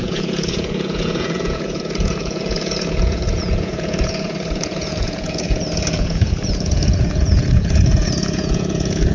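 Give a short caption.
Steady low hum of a motor.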